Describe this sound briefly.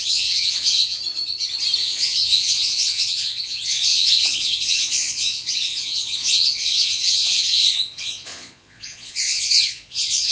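Many caged small parrots chirping and chattering together in a continuous dense twitter, breaking off abruptly a few times.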